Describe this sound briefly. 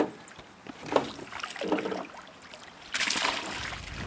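Water splashing and sloshing as a hooked brook trout thrashes at the surface beside the boat and is scooped into a landing net.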